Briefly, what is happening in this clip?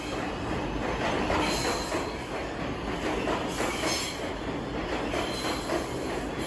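R142 subway train pulling out of an underground station and running past the platform, a steady noise of steel wheels on rail with several brief high wheel squeals.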